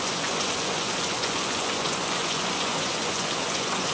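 Steady rain falling, an even hiss with no breaks or swells.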